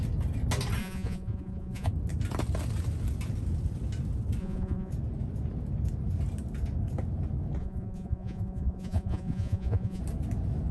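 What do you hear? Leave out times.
A small wood-burning tent stove being tended by hand.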